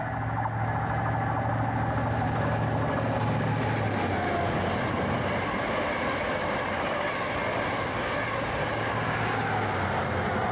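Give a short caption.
An electric express train running through on the far tracks, with a steady rail rumble.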